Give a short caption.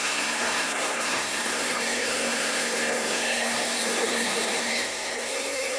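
Turbosawmill swing-blade portable sawmill with its 13-horsepower engine running under load as the circular blade cuts along a log, with a hiss of sawing over the engine note. The engine's pitch sags briefly a few times as the blade takes more load.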